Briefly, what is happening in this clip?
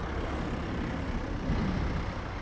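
City street traffic.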